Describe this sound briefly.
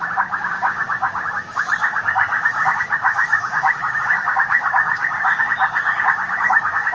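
A dense chorus of calling frogs, a fast, even pulsing that never pauses, with a few faint, short, high chirps now and then.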